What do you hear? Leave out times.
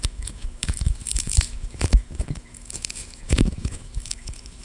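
A roll of blue painter's tape being picked at and peeled right against a microphone.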